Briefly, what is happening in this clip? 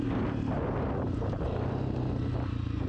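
Honda CRF250F dirt bike's single-cylinder four-stroke engine being ridden hard, its revs rising and falling over and over with the throttle.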